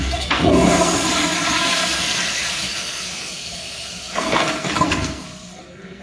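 Commercial flushometer toilet flushing: a loud rushing of water that peaks about half a second in and slowly fades, with a second surge about four seconds in.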